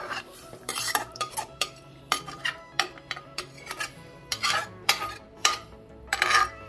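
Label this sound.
spoon stirring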